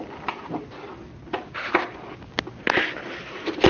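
Light clicks and knocks from handling stiff white plastic armor parts and picking up a screwdriver off a workbench, with one sharper, louder click near the end.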